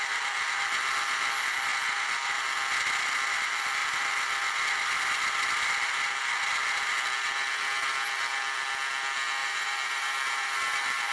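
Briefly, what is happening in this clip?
Bandsaw running with a steady whir as its blade cuts through a piece of wine barrel head.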